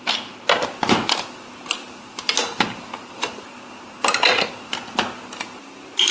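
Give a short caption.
Large plastic toy building bricks clicking, knocking and snapping together as they are handled and pressed onto each other, in irregular separate clicks.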